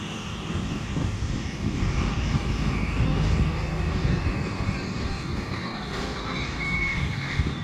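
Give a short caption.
Turboprop airliner's engines winding down: several high whining tones fall slowly and steadily in pitch over a low hum.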